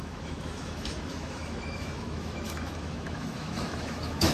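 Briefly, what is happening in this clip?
Steady low hum of a running vehicle over a constant rumble.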